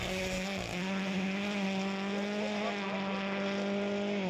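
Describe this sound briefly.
Rally car's engine pulling hard as it comes along the gravel stage.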